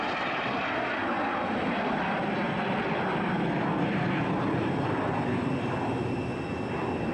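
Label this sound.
business jet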